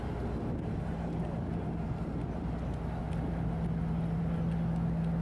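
Engine running steadily with a constant low hum.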